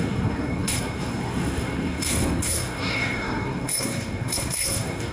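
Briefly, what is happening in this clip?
Decorative pearl beads dropped one by one into a glass tumbler, clinking against the glass in about seven light, ringing clicks at irregular intervals.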